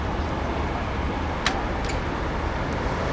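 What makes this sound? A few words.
jet airliner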